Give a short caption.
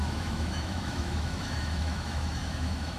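Freight train rolling by: a steady low rumble with several thin, steady high-pitched whines over it, slowly fading.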